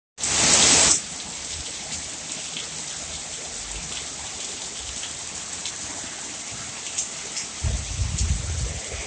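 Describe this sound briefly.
Steady rain falling, an even hiss with scattered individual drips ticking on nearby surfaces.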